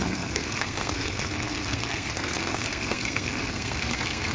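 A block of salted butter melting in a wok over a gas flame, giving a steady sizzle with fine crackling.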